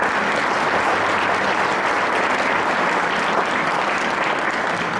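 Crowd applauding, starting suddenly and tapering off near the end.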